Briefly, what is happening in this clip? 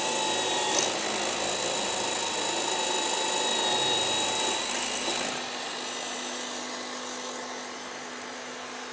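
Benchtop drill press running and drilling holes in an aluminium profile, a steady motor hum with the cutting noise of the bit.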